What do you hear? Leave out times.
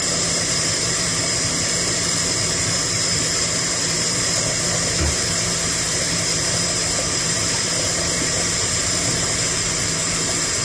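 Kitchen faucet running steadily into a stainless steel sink, the stream splashing over raw poultry being rinsed and turned by hand.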